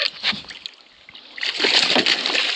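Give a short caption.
A few scattered knocks.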